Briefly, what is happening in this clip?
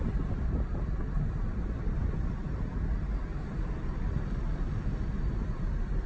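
Steady low rumble of engine and tyre noise heard inside a Mazda car's cabin while it drives along at a steady speed.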